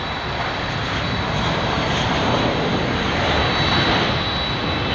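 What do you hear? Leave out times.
Airbus A320 jet airliner at takeoff power: a steady, loud jet engine noise with a thin high whine running through it as it rolls and climbs out.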